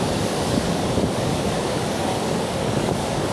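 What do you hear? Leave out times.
Heavy hurricane-driven surf breaking and churning continuously, a loud steady wash of waves, with strong wind buffeting the microphone.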